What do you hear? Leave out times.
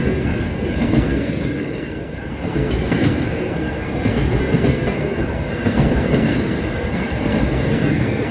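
Freight train wagons rolling past close by: a steady rumble with the wheels clattering and short high squeals from the wheels.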